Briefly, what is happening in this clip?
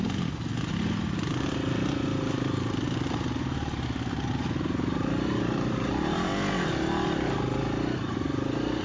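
Dirt bike engine running at low speed.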